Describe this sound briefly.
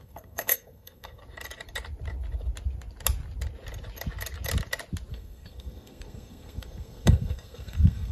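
Handling noise from a coax plug being fitted to a handheld SWR meter and its buttons pressed: scattered small clicks and rattles.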